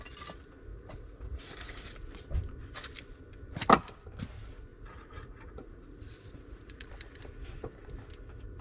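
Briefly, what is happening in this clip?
Cordless drill running into wood: a few short bursts.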